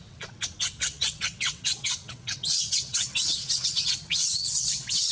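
Baby monkey screaming: a rapid series of short, high squeals that fall in pitch, about four or five a second, starting about half a second in and merging into longer, shriller screeches about halfway through.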